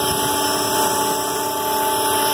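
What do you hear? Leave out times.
Electric 450-size RC helicopter (Align T-Rex 450 in an Esquilo scale fuselage) hovering: the steady high whine of its brushless motor and gears with the whir of the rotor blades, holding an even pitch throughout.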